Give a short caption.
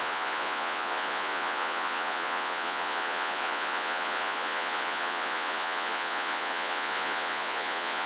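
Steady rush of the St. Francis River in flood, pouring over rapids.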